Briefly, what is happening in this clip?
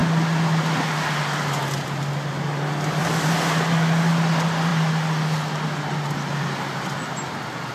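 Car engine droning steadily under road and tyre noise, heard from inside the cabin.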